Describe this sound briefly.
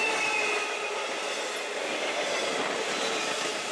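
Norfolk Southern intermodal freight cars (double-stack container cars and trailer-carrying flatcars) rolling past close by, with a steady rumble and clatter of steel wheels on rail.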